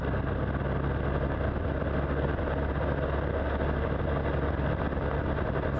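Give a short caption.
Motorcycle engine running at a steady cruising speed, with a constant rush of wind and road noise over it.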